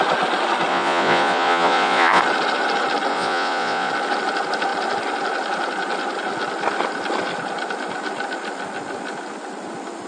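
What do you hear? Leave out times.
Align T-Rex 550 DFC electric model helicopter's rotor and drivetrain spinning down after landing: a mechanical whine that slowly fades and sinks in pitch, while the rotor's regular ticking slows.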